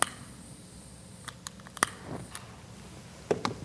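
A few sharp clicks of a long-nosed butane lighter being sparked to light methane at the top of a tall glass burner tube, the loudest about two seconds in, over faint room tone.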